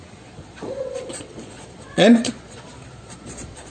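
Ballpoint pen writing on paper: faint scratching strokes as letters are written, broken once by a single spoken word a little after the middle.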